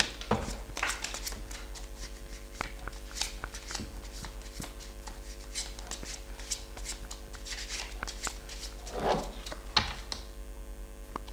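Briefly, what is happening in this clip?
Tarot cards being gathered up, shuffled and laid down on a wooden tabletop: soft riffles, slides and light slaps of card stock, with a steady faint hum underneath.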